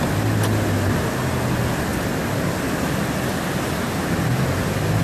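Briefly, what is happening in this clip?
Steady low rumble of a boat's motor over the rush of fast river water, with wind on the microphone.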